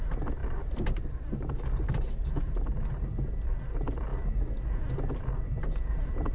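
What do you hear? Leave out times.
Small 4x4 driving slowly over a rough, stony track, heard from inside the cabin: a steady low rumble of engine and tyres with frequent knocks and rattles as the vehicle jolts over the stones.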